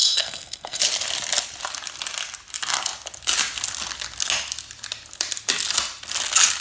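Thin protective plastic film being peeled off a clear plastic face shield and crumpled in the hand, crinkling and crackling in irregular bursts.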